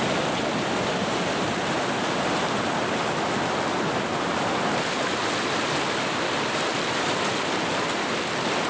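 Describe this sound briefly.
Creek water rushing over rocks and small rapids close by, a steady, unbroken rush.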